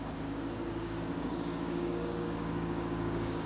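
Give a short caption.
The Grant tank's Detroit Diesel 8V71T engine, a two-stroke V8 turbo diesel, runs steadily during a stress test.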